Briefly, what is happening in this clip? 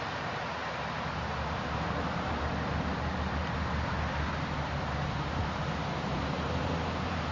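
Diesel engine of a classic long-hood semi tractor running as the truck drives past.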